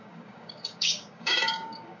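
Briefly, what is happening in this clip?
Fingers scraping and tapping stainless steel plates while eating rice by hand, with scattered small clicks and a few metallic clinks.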